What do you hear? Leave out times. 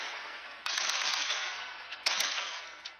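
Mounted machine gun firing long bursts skyward at a drone, about six bursts one after another, each starting abruptly and tailing off.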